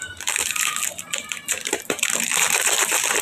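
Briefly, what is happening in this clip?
Shiny plastic wrapper of a chocolate lollipop crinkling and tearing as it is peeled off by hand.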